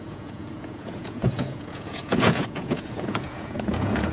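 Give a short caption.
Car engine running steadily.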